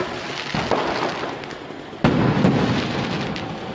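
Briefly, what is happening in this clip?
Aerial fireworks shells bursting: about half a dozen sharp bangs.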